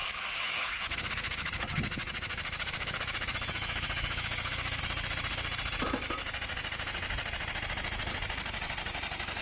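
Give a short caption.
Converted 150cc lawn mower engine running on steam from a coal-fired boiler, its exhaust steam hissing loudly and steadily.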